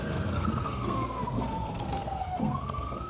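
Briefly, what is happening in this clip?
Fire engine siren wailing.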